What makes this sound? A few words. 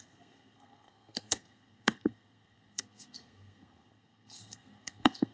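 computer mouse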